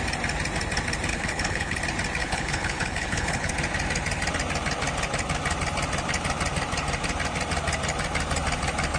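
Massey Ferguson 240 tractor's three-cylinder diesel engine running steadily with a fast, even chug.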